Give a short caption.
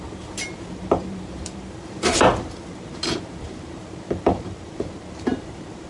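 Kitchen knife cutting a peeled turnip into chunks on a cutting board.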